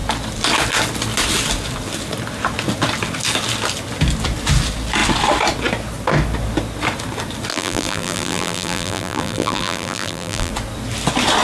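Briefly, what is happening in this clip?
Clear plastic shrink-wrap crinkling and tearing as it is stripped off cardboard trading-card boxes. The boxes are handled and set down, giving irregular crackles and a few sharp taps.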